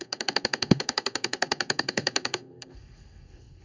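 Rapid light hammer taps on a steel punch, about ten a second, driving a roll pin into the bolt catch hole of an AR-15 lower receiver; the tapping stops about two and a half seconds in as the pin is started.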